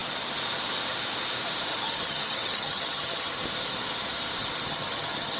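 Steady background hiss with a faint, thin high whine running through it; no distinct knocks or clicks stand out.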